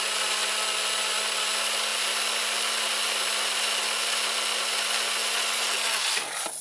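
Nutribullet blender motor running steadily at full speed with a constant pitch, liquefying a thick mix of kale, fruit and flax seeds. It switches off about six seconds in and spins down.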